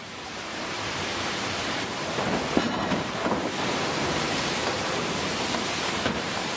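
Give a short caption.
Water wheel in operation.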